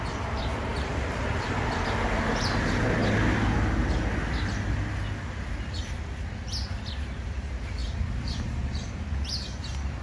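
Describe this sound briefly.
Small birds chirping over and over in short high notes.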